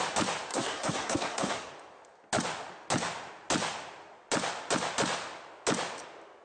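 AK-47 and Thompson submachine gun fired together: a quick string of shots, about three a second, then seven more shots spaced out, each trailing off in an echo. The firing stops as the Thompson jams.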